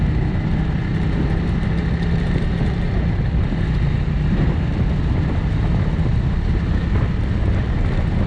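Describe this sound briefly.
Bristol 250 Classic motorcycle engine running at a steady cruise, mixed with wind and road noise at the bike-mounted microphone.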